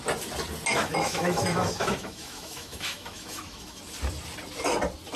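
Kitchenware being handled: clinks and knocks, with a sharp clack about half a second in and another near the end.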